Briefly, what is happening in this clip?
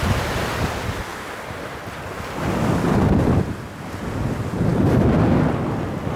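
Waves lapping on a lake shore in strong wind, with wind buffeting the microphone.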